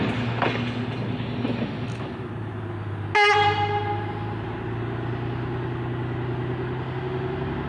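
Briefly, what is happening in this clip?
Victorian Railways DERM 63RM diesel-electric rail motor.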